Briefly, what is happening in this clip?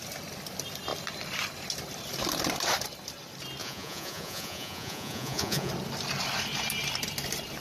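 A crowded flock of domestic pigeons feeding on scattered grain: many quick pecking clicks.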